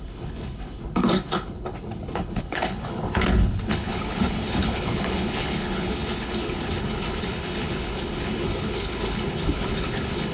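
Hitachi NW-5TR top-loading washing machine being started: a few clicks at the lid and buttons, a thump about three seconds in as the lid shuts, then a steady rush of water filling the drum.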